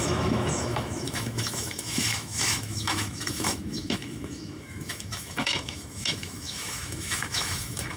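Scattered light taps and clicks of cooking work at a wood-fired saj griddle, with two sharp clacks a little after the middle. The likely sources are a thin wooden rolling pin working dough on a wooden board and a wooden paddle turning pastry on the griddle.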